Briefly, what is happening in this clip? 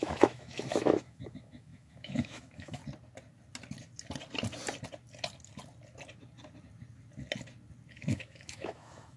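A dog eating from a bowl.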